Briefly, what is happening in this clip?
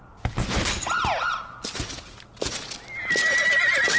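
Horse whinnying.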